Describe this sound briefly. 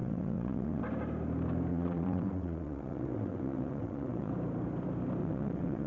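Car engine heard from inside the cabin while driving.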